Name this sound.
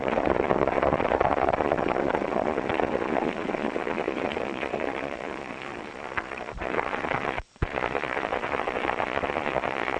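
horse hooves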